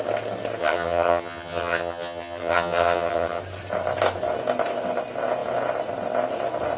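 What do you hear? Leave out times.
Vibrating bug toys, cheap Hexbug Nano knock-offs, buzzing and skittering across the bottom of a plastic laundry basket: a steady motor buzz with a rattling patter of their legs on the plastic. Scattered sharp clicks and knocks come as they bump the basket.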